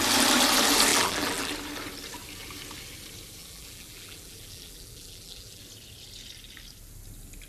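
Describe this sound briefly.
Rust remover poured from a bottle into a cut-down plastic bottle over a rusty axe head.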